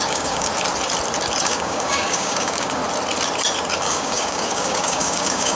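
Metal spoon stirring thick fuller's earth paste in a glass bowl, faint, with a couple of light clicks of the spoon against the glass.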